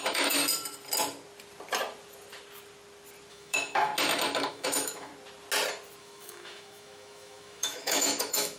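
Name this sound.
saw blade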